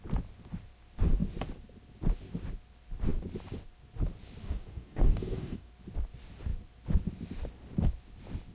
walk carpet
Walking on carpet in shoes
carpet, feet, floor, foot, footstep, footsteps, shoes, soft, step, steps, walk, walking